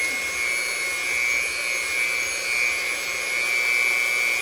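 Electric hand mixer running steadily, a constant high motor whine with its beaters whipping pudding mix and milk in a plastic bowl; the pitch lifts slightly near the end.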